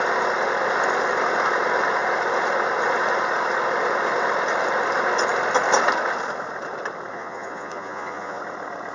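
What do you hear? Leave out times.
Kubota tractor's diesel engine running while its converted rotary tiller cuts and throws soil along an earth levee.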